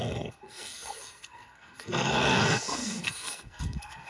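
Low vocal sounds from a dog: a short pitched one at the start and a rougher, longer one about one and a half seconds in, with a short low knock near the end.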